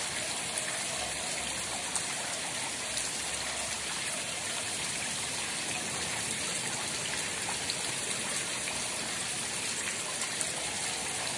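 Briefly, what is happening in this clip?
Pond water splashing and trickling steadily, with a few small sharp drips or plops.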